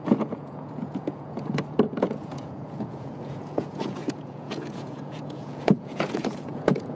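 Irregular knocks, bumps and clacks on a plastic pedal kayak's cockpit as a freshly landed coho salmon is handled in the footwell, the sharpest knocks coming a little past two-thirds of the way in.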